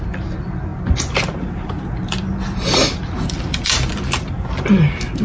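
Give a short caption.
Close-up eating sounds of Dungeness crab and shrimp: wet chewing and mouth smacks, with several sharp clicks and cracks.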